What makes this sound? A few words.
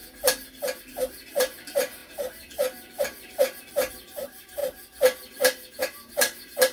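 lantern pump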